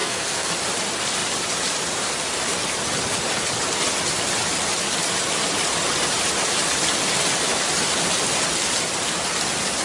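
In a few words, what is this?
hiss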